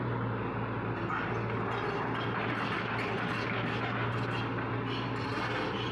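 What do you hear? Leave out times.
Crawler excavator's diesel engine running steadily, with scattered metallic clanks as the machine manoeuvres on its steel tracks.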